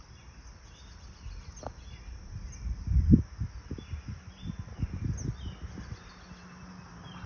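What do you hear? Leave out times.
Evening chorus of crickets and other insects trilling steadily, with birds giving short repeated chirps.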